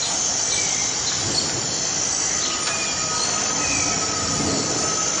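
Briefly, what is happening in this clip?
Steady high insect chirring with scattered bird calls, some short and rattling.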